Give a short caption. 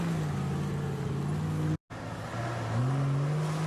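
Off-road 4x4 engines, Nissan Patrols among them, revving up and down under load as the vehicles push through a muddy, boggy field.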